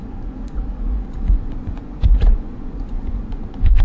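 Computer keyboard keys pressed a few times as separate sharp clicks, a small cluster a little past two seconds in and the loudest pair about four seconds in.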